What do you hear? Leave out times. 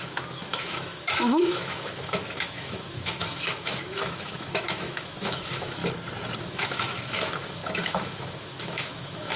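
A kitchen utensil clinking and scraping against a dish now and then as fried dough fingers are turned in syrup.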